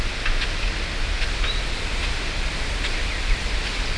Niévroz, chemin du Pont Henri, automatic water spray